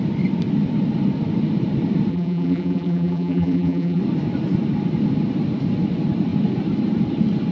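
Steady cabin noise inside an Airbus A330-300 airliner on its landing approach: engines and rushing air as an even, low drone with a faint steady whine above it.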